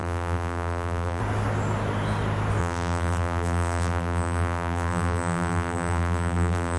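Outdoor background with a steady low rumble, faint bird chirps and a high, pulsing insect trill that comes in about halfway.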